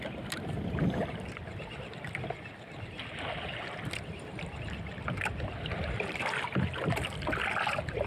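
Choppy sea water sloshing against the hull of a small outrigger boat, with scattered light clicks and a sharper knock about six and a half seconds in.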